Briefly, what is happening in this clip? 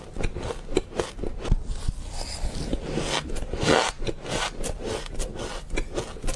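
Close-miked crunching and chewing of mouthfuls of shaved ice, mixed with a metal spoon scraping through shaved ice in a metal bowl: a dense run of crackly crunches.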